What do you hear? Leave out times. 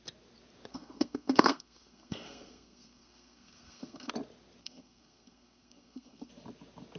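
Fly-tying handling sounds at a rotary vise: scattered small clicks, taps and short rustles as fox fur is worked onto the hook, picked up close by a clip-on microphone.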